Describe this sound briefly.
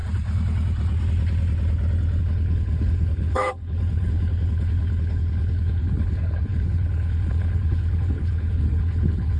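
1981 Honda CB750C's air-cooled inline-four engine idling as it warms up after a cold start.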